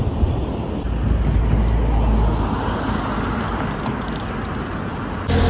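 Road traffic on a city bridge: a car passes, its tyre noise swelling and fading in the middle, over a steady traffic background. Near the end the sound jumps louder with a steady low hum.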